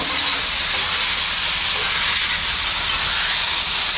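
Diced chicken thighs sizzling on a hot Blackstone steel griddle, a steady frying hiss.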